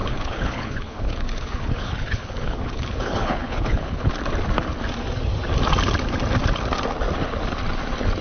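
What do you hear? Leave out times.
Riding wind rushing over a handlebar-mounted camera's microphone as a mountain bike rolls down a stony dirt trail, with the tyres crunching over gravel and the bike rattling in many short knocks.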